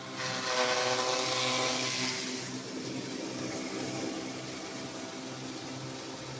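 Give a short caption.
Chaff cutter running and chopping dry stalks.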